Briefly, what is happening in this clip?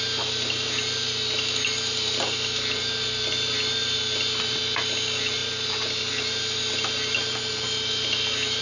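Open-top 1997 Fujitsu 2.4 GB hard drive spinning with a steady whir and hiss, with a few sharp clicks scattered through it. Its platters are deeply gouged and the drive can no longer be read.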